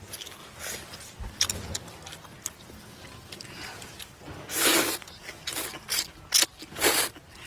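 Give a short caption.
A person eating noodles close to the microphone: many small wet clicks of chewing, and two loud slurps of noodles being sucked in.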